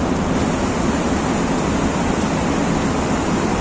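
Steady rushing of a swollen, muddy mountain stream in flood after heavy rainfall.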